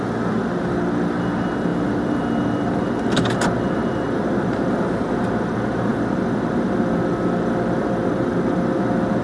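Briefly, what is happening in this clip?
Touchless automatic car wash heard from inside the car: a steady machine hum and water spraying over the glass and body.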